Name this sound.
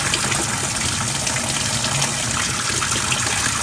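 tap water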